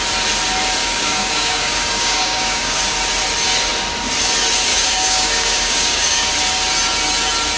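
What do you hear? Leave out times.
Steady workshop background noise.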